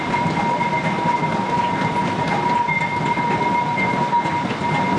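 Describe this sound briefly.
Continuous loud din of a Hindu temple aarti: bells and drums clanging together with devotees clapping. A steady high ringing tone runs through it.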